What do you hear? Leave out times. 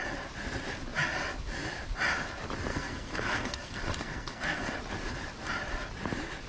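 A mountain biker breathing hard while pedalling up a steep rocky climb.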